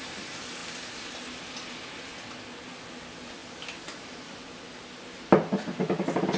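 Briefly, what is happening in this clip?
Thin-sliced beef sizzling in a frying pan as soy sauce and Worcestershire sauce are poured over it, a steady hiss.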